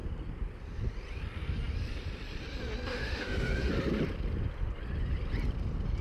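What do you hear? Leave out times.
Wind buffeting the microphone.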